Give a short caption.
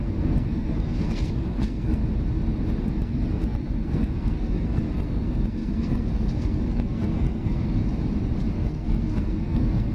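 Cabin noise of an Airbus A320 on final approach, heard from a window seat beside the engine: a steady low rumble of engines and airflow.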